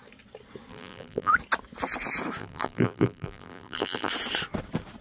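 Kangal shepherd dog moving about close by: breathy sniffing bursts, a short rising whine, and a few soft thuds.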